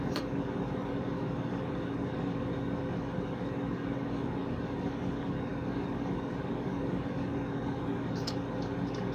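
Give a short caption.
Steady hum of a room ventilation fan, with a few faint clicks.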